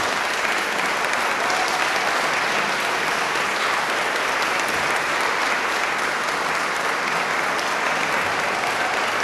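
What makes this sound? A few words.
audience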